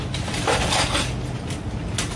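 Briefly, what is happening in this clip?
Packs of metal spoon lures being handled and hung on pegboard hooks: a run of light metallic clinks and clicks with the rustle of plastic packaging, a few knocks louder than the rest.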